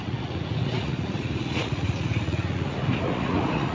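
Motor vehicle engine running steadily at idle, a low steady hum.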